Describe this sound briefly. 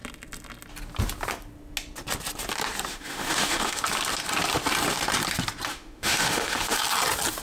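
Kitchen tea-making sounds: a few knocks and clicks.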